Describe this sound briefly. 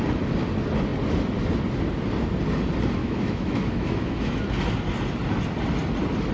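Freight train cars rolling past at steady speed: a continuous loud rumble of steel wheels on rail.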